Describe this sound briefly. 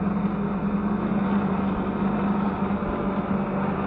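Jet ski engine feeding a flyboard, running steadily as a constant drone over a wash of water noise.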